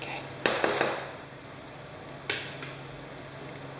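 Curry sauce bubbling in a frying pan on a gas burner as it comes to the boil, with a few sharp knocks, twice about a second in and once more halfway through.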